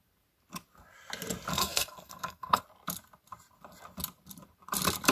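Light, irregular clicking and scraping of needle-nose pliers and stiff wire against the outlet as wire ends are bent into hooks for the terminal screws. It starts about half a second in and gets a little louder near the end.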